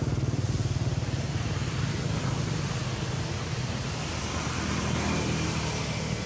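A motor vehicle engine running with a steady low hum, loudest at first, swelling again about five seconds in and then fading away.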